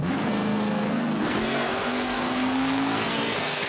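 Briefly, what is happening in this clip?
Drag race car's engine idling with a steady note at the starting line.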